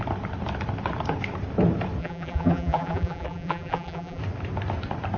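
A wooden stirring stick knocking and scraping against the sides of a plastic tub while stirring catalysed fiberglass resin, in irregular clicks a few times a second. The stirring mixes the hardener through the resin so it sets evenly.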